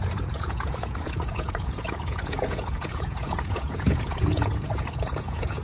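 Water pouring in a steady trickle into a dog's water bowl.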